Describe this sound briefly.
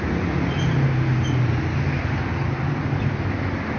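City street traffic: a steady hum of cars on the road.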